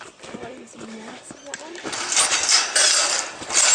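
Metal farm gate being unlatched and swung open, its chain and latch rattling and clinking loudly from about two seconds in.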